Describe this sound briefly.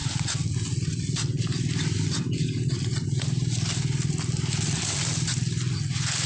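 Scattered sharp clicks and scrapes of a long knife digging into dry soil to unearth sweet potatoes, over a steady low rumble.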